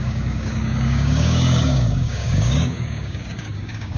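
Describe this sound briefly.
Komatsu D31P bulldozer's diesel engine running steadily, with scattered clanks.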